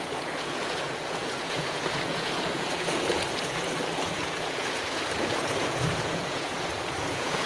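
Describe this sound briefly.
Steady wash of sea waves on a rocky shore.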